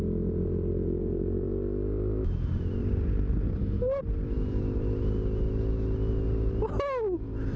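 Yamaha NMAX 155 scooter engine running steadily under way, with wind and road rumble and a faint high whine. A short rising tone about three and a half seconds in and a brief falling tone near the end sound over it.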